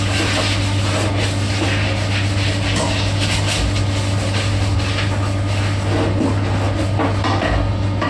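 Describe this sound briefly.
Scrubbing and rubbing inside a toilet bowl, in irregular scratchy strokes.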